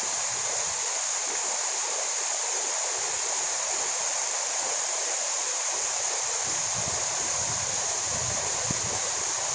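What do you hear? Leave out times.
Small waterfall splashing down a rock face onto stones and into a shallow pool: a steady rushing hiss of falling water.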